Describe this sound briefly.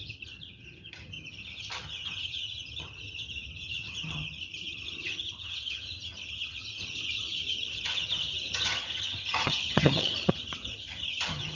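A flock of two-week-old baladi chicks peeping together in a continuous high-pitched chorus, with a few scattered sharp knocks.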